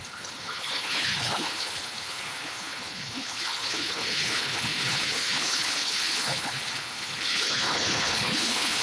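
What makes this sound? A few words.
sea waves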